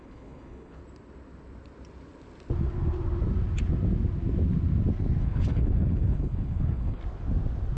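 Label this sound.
wind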